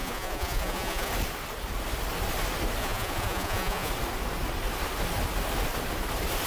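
Wind buffeting the microphone in a steady low rumble, over the rush of water along the hull of a paddle steamer under way.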